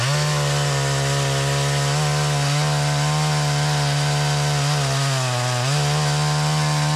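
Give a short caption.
Older-model Parkside two-stroke petrol chainsaw, air-cooled, cutting through a thick log.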